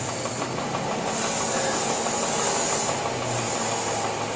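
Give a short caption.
TIG welding arc hissing in repeated short bursts, struck and broken again and again while joining a motorcycle exhaust pipe, over the steady hum of the welding machine.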